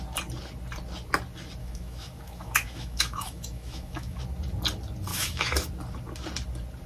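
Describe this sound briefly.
Close-miked chewing of fresh fruit and bites into watermelon slices: many short, wet crunches and mouth clicks at irregular intervals, over a steady low hum.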